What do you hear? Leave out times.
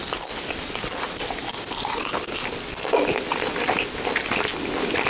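Close-miked chewing of pork belly gimbap: rice and pork belly rolled in seaweed with lettuce and pickled radish. It comes as irregular crunchy, wet clicks.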